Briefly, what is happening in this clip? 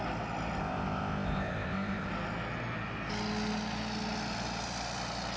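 Crawler rice combine harvester's diesel engine and threshing machinery running steadily as it moves through the field.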